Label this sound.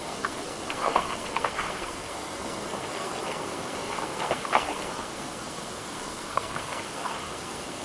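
fish splashing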